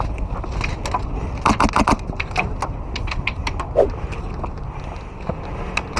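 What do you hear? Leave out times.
Airsoft gunfire.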